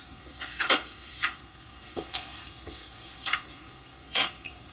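Scattered light clicks and taps of a spoon against a plate during a meal, the sharpest clink about four seconds in.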